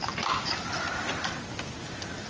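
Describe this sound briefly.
Irregular sharp clicks and light plastic knocks from a GameFace M4 carbine airsoft gun being handled and its parts worked, several in quick runs with short gaps between.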